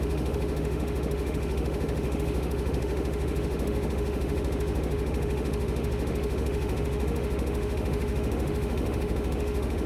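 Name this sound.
boat engine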